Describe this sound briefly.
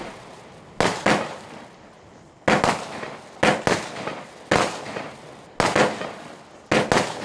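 Lesli Boa Constrictor 66-shot firework cake firing.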